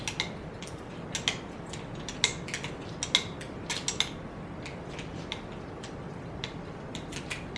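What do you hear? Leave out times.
Etching press being cranked by its star-wheel handle, the press mechanism giving many irregular clicks and ticks as the bed rolls through, over a low steady hum.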